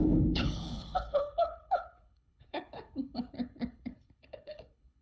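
A person laughing in a run of short bursts, about six a second, after a loud sudden sound at the start that fades over about a second.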